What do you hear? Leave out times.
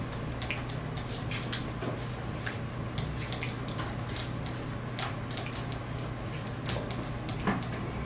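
Classroom room tone while students work a problem: a steady low hum with scattered light clicks and taps from students at their desks.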